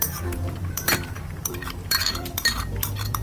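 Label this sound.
dog and dishes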